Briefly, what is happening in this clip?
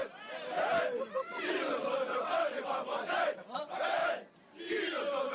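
A group of French football supporters chanting and shouting together in a crowded train carriage, many male voices at once and loud.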